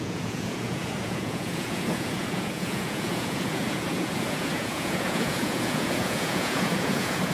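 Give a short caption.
Sea water rushing and churning against the hulls as a pilot boat runs alongside a tanker, its bow wave and wake foaming between them.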